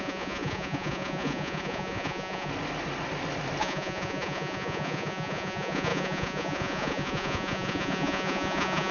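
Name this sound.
truck engine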